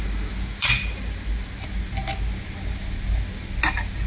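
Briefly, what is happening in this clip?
Lock-picking tools working inside a Picard Vigie lock: scattered, irregular metal clicks and small knocks as the pick and tension tool work the lock.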